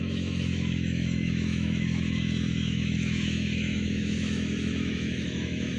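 Engine-driven rice thresher running steadily: a constant engine drone with a hiss of threshing above it.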